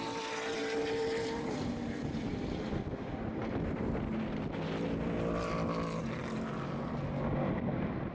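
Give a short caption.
Racing sports and GT cars running hard on track, several engines revving and changing gear one after another.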